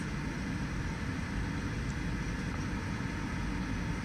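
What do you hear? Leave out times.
Airliner cabin noise during a low approach: a steady rumble of engines and airflow.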